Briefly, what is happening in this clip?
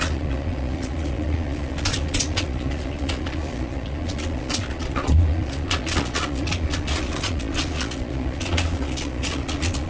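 A spoon clicking rapidly against a cup in bursts, mixing cornstarch and water into a slurry for thickening, over a steady low hum.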